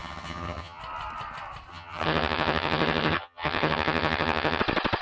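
Airsoft gun firing on full-auto close by, a fast even rattle in two long bursts separated by a brief pause, the second still going at the end. Before that, fainter rapid airsoft fire rattles from elsewhere, with a distant shout.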